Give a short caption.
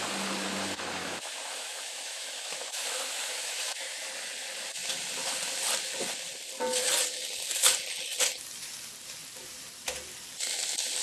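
Mixed wild mushrooms sizzling as they sauté in a pan, with a steady frying hiss and scattered small crackles.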